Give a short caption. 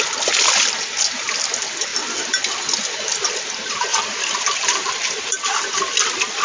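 Water sloshing and splashing as an aluminium cooking pot is rinsed in a shallow stream: water swirled around inside the pot and poured out onto wet rock, over the steady trickle of the stream.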